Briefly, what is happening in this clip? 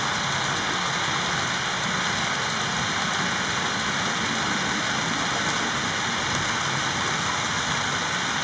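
Model trains rolling along the layout's track: a steady, dense rattle and hiss of small metal wheels on rail, with the hum of the running trains.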